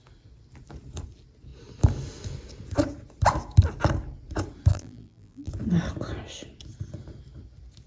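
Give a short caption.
Planner sticker being peeled from a sticker sheet and pressed down onto a paper planner page.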